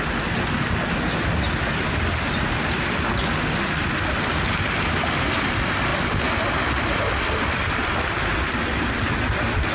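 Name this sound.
wind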